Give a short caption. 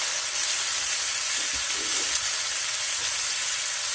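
Lemon slices sizzling in hot butter in a cast-iron skillet, a steady frying hiss that slowly dies down.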